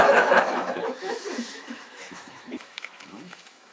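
A group of listeners laughing, loudest in the first second and dying away over the next second or so, leaving a few faint scattered chuckles.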